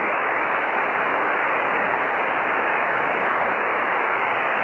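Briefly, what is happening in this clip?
Shortwave radio receiver hiss and static heard through narrow receiver audio, with faint whistles falling in pitch as when tuning across the band.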